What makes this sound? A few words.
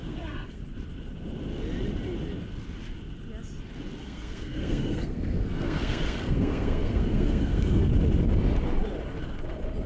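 wind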